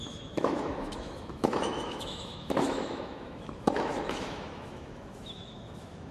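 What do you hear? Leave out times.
Tennis balls struck by rackets and bouncing on an indoor hard court during a practice rally, a string of sharp hits that echo in the large hall. Short high squeaks of shoes on the court come between the shots.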